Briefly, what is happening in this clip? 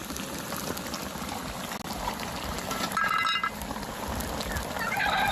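Chicken and eggplant stew boiling hard and sizzling in an open pan over a wood fire.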